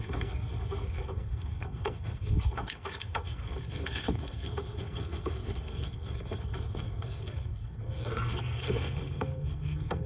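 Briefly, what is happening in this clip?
Scattered light clicks and taps of gloved hands working in an engine bay, fitting a new fuel pressure sensor into the fuel rail.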